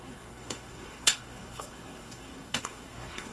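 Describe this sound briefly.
Close-miked mukbang eating sounds: a man chewing and smacking his lips over ribeye steak, with many short, sharp wet clicks at an irregular pace.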